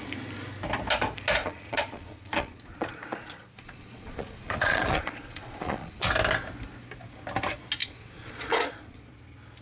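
Irregular metallic clinks and knocks of two wrenches working the brass fitting under a ProFlo thermal expansion tank as it is unscrewed from the water heater's supply pipe. The loudest clanks come about five seconds in and again near the end.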